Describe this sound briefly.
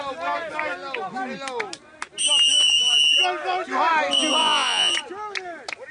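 Players shouting and cheering on a one-on-one football circle drill.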